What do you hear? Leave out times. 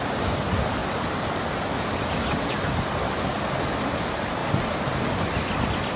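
Steady rush of a fast-flowing stream, an even hiss of running water.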